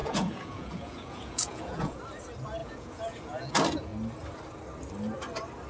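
Busy outdoor car-market ambience: distant voices and a low steady rumble of vehicles, with three sharp knocks or bumps, the loudest a little under four seconds in.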